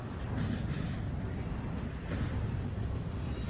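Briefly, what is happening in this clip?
Freight train rolling past.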